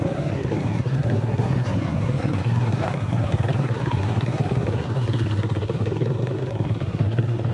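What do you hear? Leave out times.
Dirt bike engines running along a forest trail at a steady drone.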